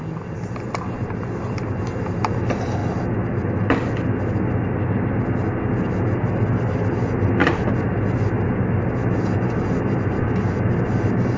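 A steady low mechanical hum, like a fan or motor running, with a few sharp clicks about four seconds apart as leaves are packed by hand into a food chopper's bowl.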